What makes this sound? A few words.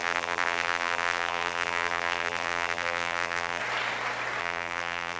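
applause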